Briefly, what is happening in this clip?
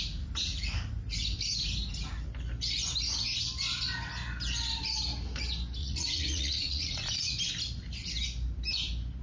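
Birds chirping.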